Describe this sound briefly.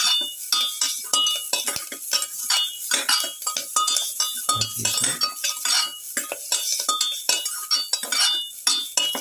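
Steel spatula scraping and clinking against a metal pan in rapid, continuous strokes as vegetables are stirred and sautéed.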